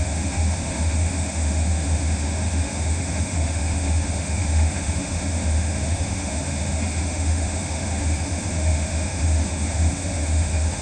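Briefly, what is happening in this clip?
The all-electric DHC-2 Beaver floatplane, with its magniX magni500 electric motor and propeller, running at speed on its floats across the water. It is heard as a steady drone with a couple of held tones, over a strong, unsteady low rumble of wind at the wing-mounted microphone and the rush of the floats' spray.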